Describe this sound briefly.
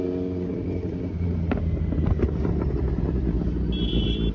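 Kawasaki Z900 inline-four with an SC Project full exhaust, accelerating hard through the gears. The engine note climbs and drops back at each gear change, several times over, with wind rushing over the microphone.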